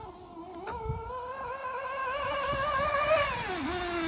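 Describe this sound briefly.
Kyosho MP10 1/8-scale buggy's FTX nitro engine revving as it is driven, its pitch climbing and falling with the throttle.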